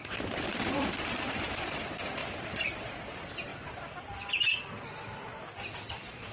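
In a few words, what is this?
pigeon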